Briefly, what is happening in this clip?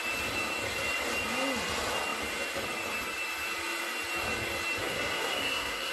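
Procter Silex electric hand mixer running loudly, its beaters working through cream cheese batter in a stainless steel bowl, with a steady high whine over the motor noise.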